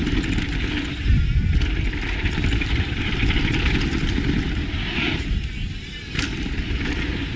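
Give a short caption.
Mountain bike tyres rolling fast over hardpacked dirt and wind rushing over a GoPro HERO7 Black's built-in microphone, a continuous rumbling rush.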